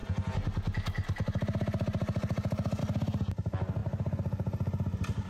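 Small motorcycle engine running at idle close by, a rapid, even putter.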